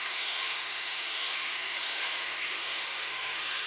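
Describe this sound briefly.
Electric orbital sander running steadily against an old painted wooden post, grinding the paint off to bare wood.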